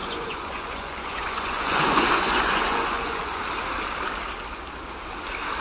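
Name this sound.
waves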